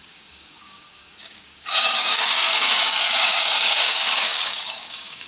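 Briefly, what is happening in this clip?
Hot desi ghee and fried garlic poured into a pot of cooked whole masoor dal.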